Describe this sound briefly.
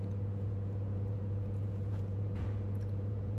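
Steady low electrical-sounding hum in a small room.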